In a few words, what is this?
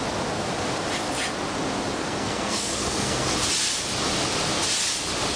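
sugar mill machinery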